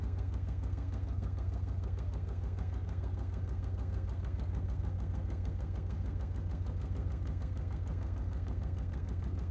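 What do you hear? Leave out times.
Hotpoint Ariston Aqualtis washer dryer on spin with a single soaking-wet hoodie as the load: the drum pounds in a deep, fast, steady rhythm and the cabinet shakes from the unbalanced load.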